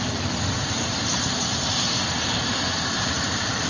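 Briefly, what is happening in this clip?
Helicopter's turbine engine and main rotor running on the ground at a steady pitch, a continuous hiss with a low rumble underneath.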